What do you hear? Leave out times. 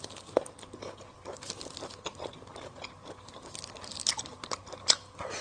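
Close-miked eating of braised pig tongue: biting and chewing with an irregular run of sharp mouth clicks and smacks.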